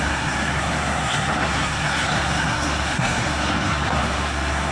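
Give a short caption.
Hitachi tracked excavator's diesel engine running steadily while digging.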